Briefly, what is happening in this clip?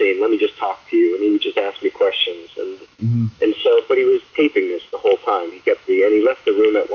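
Speech only: a person talking continuously, the voice sounding narrow, like over a call or radio line.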